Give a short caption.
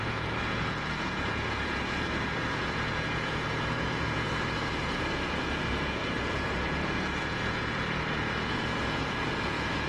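Hitachi tracked excavator running steadily under load, its engine and hydraulics working a pile-driving attachment on the boom as it drives a wooden breakwater pile. A fast, even vibration with a steady high-pitched whine over it.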